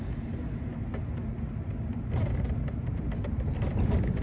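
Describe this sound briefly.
City bus running in traffic, heard from inside.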